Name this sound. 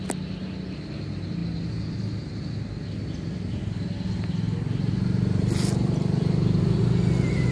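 vehicle engine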